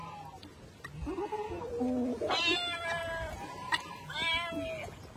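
A domestic cat meowing repeatedly: about four drawn-out meows with rising and falling pitch, the loudest around the middle.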